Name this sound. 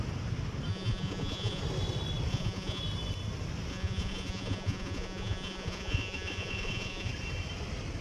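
train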